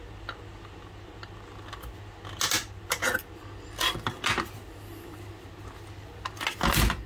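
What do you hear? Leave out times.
Irregular small metallic clicks and clinks: pliers fitting circlips and a clip onto the steel rod in a plastic sewing machine top cover. The clicks come in scattered clusters.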